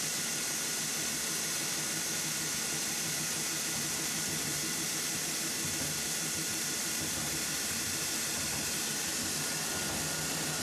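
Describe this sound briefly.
Animal-feed extruder running: a steady, loud hiss of venting steam over the machine's running hum.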